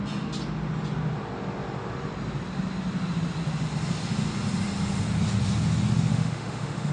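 A motor engine running, its low hum swelling and peaking about five and a half seconds in, then falling away sharply.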